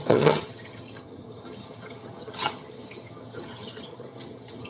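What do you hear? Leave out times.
Dishes being washed by hand at a stainless steel sink: the tap runs steadily while plates and bowls clink and knock against each other and the sink.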